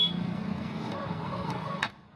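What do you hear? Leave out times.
Cardboard shipping box being cut open with scissors and unpacked by hand, with scattered clicks and taps of cardboard, over a steady low engine hum.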